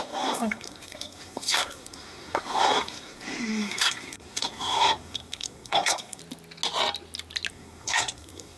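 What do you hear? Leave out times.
Metal ladle serving stew: scattered sharp clinks of the ladle against the aluminium pot and steel bowls, with soft wet slops as the stew is poured.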